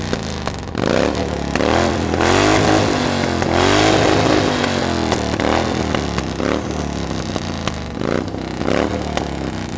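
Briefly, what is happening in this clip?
Motorcycle engine idling.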